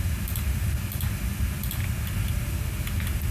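Computer mouse clicking: short clicks, often in close pairs, about once or twice a second, over a faint low hum.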